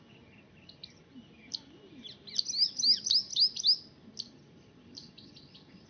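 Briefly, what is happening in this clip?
White-throated kingfisher calling.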